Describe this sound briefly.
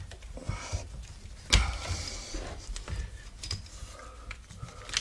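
Irregular small clicks and taps of hands handling wiring and connectors while joining the motor wires of a mobility scooter.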